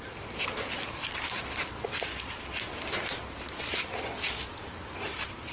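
Scissors snipping at a piece of string, heard as a scatter of faint, sharp clicks with light handling rustle.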